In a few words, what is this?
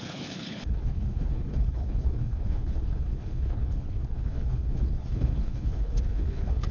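car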